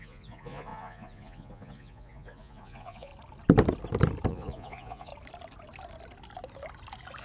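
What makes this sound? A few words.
pouring liquid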